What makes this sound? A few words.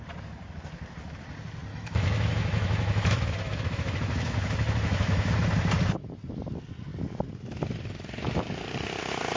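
motorcycle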